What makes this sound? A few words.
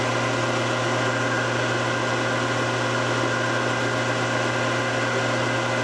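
metal lathe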